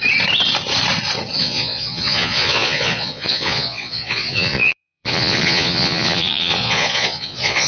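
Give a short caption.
Dry leaf litter rustling and crackling as a hand and knife work through it to uncover mushrooms on the forest floor.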